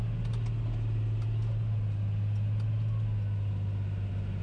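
John Deere 8100 tractor's six-cylinder diesel running steadily under load, heard inside the closed cab while it pulls a disc cultivator through the soil. A few faint light clicks sound over the steady drone in the first few seconds.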